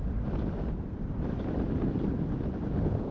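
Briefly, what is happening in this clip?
Paramotor engine and propeller running steadily under wind buffeting the microphone.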